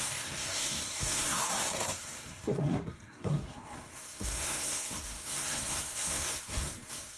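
Thin plastic shopping bag crinkling and rustling as it is peeled off wet spray paint and put aside, followed by lighter irregular rustling and handling sounds.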